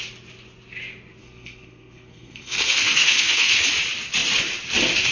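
A cat's paws tapping faintly on a desk, then, about two and a half seconds in, loud, continuous rustling and rattling as the cat pushes through papers and other loose items.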